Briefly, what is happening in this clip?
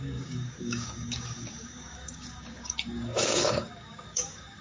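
Close-up eating sounds from a meal of dal and rice eaten by hand: fingers squishing the wet dal and rice, chewing and small mouth clicks.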